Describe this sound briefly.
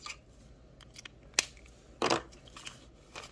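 Felt-tip marker scribbling on a paper sheet, fast back-and-forth colouring strokes in runs, with a few sharp knocks in between.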